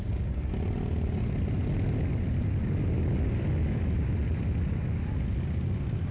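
Motorcade vehicles passing on the street: a loud, low rumble of engines and tyres that swells to its loudest about two and a half to three and a half seconds in.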